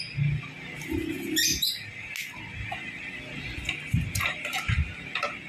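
A bird chirps a few times, short high notes near the start and again a couple of seconds in, among light clicks and low knocks of handling.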